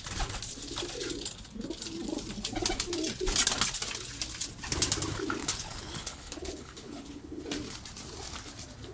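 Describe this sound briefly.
Domestic pigeons cooing continuously, with several louder rushing bursts of noise.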